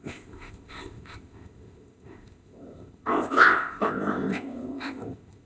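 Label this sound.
dog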